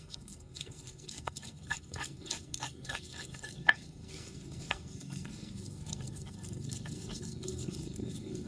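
Candlenuts, shallots and red chilies being crushed in a stone mortar with a stone pestle (cobek and ulekan): a run of sharp knocks and crunches, the loudest about three and a half seconds in, giving way to a steadier grinding rasp.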